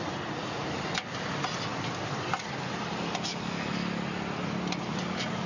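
Steady roadside traffic noise, with a vehicle engine droning more strongly for a couple of seconds past the middle. A few sharp clicks stand out, the loudest about a second in.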